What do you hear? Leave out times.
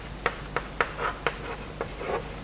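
Chalk writing on a blackboard.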